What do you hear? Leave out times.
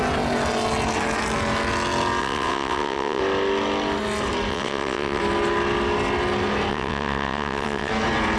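Several 1960s–70s endurance-racing sports prototypes and GT cars running at racing speed, passing one after another. Their loud engine notes overlap, with pitches rising and falling as they accelerate and shift.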